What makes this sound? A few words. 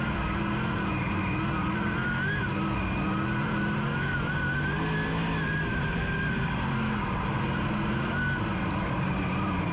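race car engine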